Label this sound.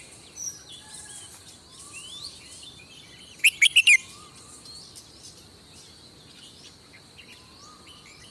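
bulbul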